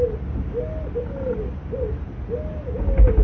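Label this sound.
animal call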